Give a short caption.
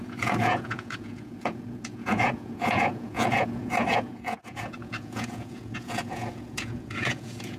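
Kitchen knife chopping bell peppers and onion on a cutting board.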